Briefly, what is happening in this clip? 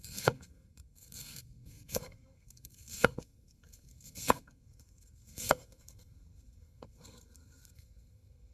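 Knife chopping food on a cutting board.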